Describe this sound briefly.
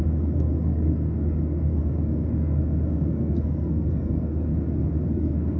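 Cabin noise of a Boeing 737-800 in cruise, heard from a window seat over the wing: a steady, deep rumble of the CFM56-7B turbofans and the airflow past the fuselage.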